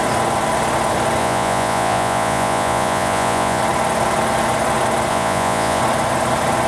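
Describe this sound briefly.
Riding lawn mower's small engine running steadily.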